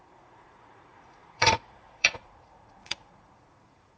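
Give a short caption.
Scattered sharp metal clicks and clanks from hand tools and brake parts being worked on a Land Rover Series 2 rear brake backplate with shoes fitted.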